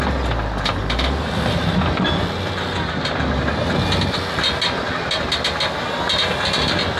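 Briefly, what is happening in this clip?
John Deere 6170M tractor's diesel engine running steadily while it pulls a steel box scraper, with soil scraping and piling into the scraper's bowl and the scraper's steelwork rattling and clanking.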